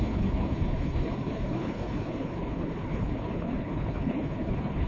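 Hot water poured into a pan of simmering chicken curry on a gas stove, then stirred with a spatula, over a steady low rumble.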